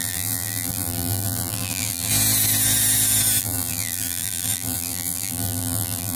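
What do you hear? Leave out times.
Podiatrist's electric rotary nail drill with a burr grinding down a thick toenail to thin it. A steady motor whine runs throughout.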